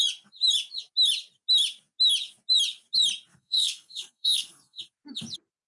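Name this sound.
chick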